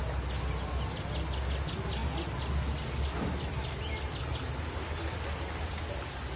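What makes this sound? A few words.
insects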